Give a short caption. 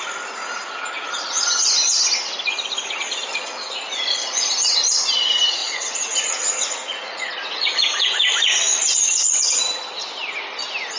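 Birds chirping and trilling in quick, high-pitched phrases throughout.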